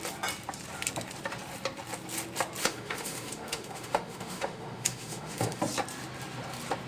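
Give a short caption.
Pastry brush dabbing and scraping margarine over parchment paper in an aluminium baking pan.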